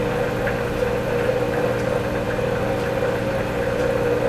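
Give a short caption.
Steady electric hum with water bubbling, from an air pump aerating the brine shrimp egg and bleach mixture.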